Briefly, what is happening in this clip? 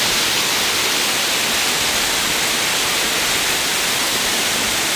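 Muddy stream water rushing steadily over rock ledges and small cascades.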